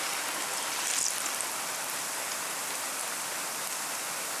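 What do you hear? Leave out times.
Thin plantain slices frying in hot oil in a pan: a steady sizzle.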